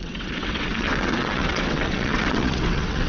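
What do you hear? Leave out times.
Mountain bike tyres rolling fast over loose dirt and gravel, with wind rushing over the microphone.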